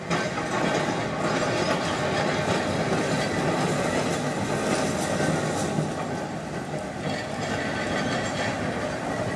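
Vintage Vienna type Z tram running past on street track, its wheels clattering over the rail joints and points of a junction as it rounds the curve.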